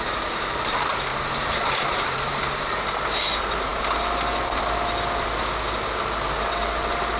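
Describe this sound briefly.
A 4x4's engine running as it drives along a rough dirt track, heard from a dashcam inside the cab, with a steady noisy hum and occasional short knocks and clicks.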